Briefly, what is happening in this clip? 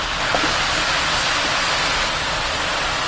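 Julienned zucchini frying in oil in a pan, a steady sizzle, with knocks and scraping from a wooden spatula stirring it.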